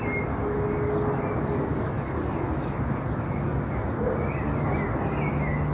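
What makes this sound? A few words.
animal chirps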